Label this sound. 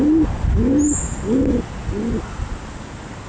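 pigeon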